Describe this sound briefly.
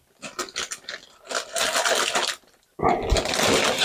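Clear plastic bag crinkling and rustling as it is handled and pulled off a mobile radio, in several bursts with short pauses between them.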